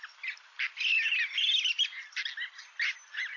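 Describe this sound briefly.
A dense, unbroken chatter of many birds calling at once, short sharp calls overlapping one another with no pause, as played from a recording used as a hunting call.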